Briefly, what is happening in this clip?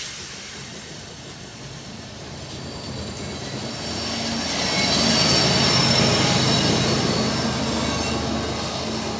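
Freight train rolling past, its car wheels squealing in thin high tones over the steady rumble of the cars on the rail.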